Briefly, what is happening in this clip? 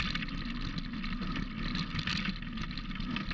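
A vehicle engine running steadily, with no change in speed.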